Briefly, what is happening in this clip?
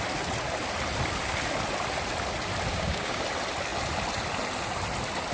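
Steady rushing of flowing water, like a mountain stream, unbroken throughout.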